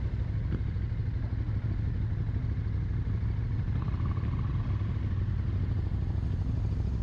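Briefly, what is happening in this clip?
KTM 1290 Super Duke R's V-twin engine running at a steady cruise from the rider's own bike.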